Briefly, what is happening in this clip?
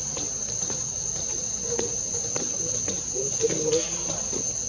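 Steady high-pitched drone of an insect chorus, with a few faint short clicks and knocks scattered through.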